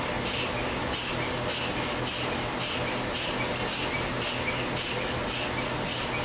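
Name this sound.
hand pump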